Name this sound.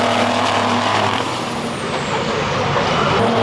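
truck engine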